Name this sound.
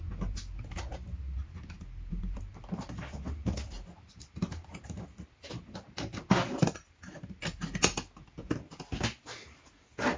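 handling noise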